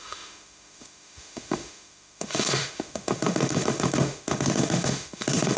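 A plastic measuring scoop digging and scraping in a plastic jar of ground coffee: a rapid rattle of small clicks and knocks in several spells, starting about two seconds in.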